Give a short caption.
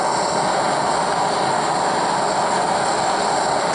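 Propane torch burner firing a small melting furnace, a loud, steady rush of flame.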